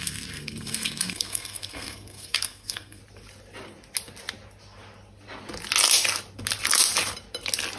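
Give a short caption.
Slime-making handling: plastic piping bags and balloons crinkling, with many small clicks and taps.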